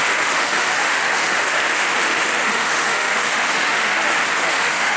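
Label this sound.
applause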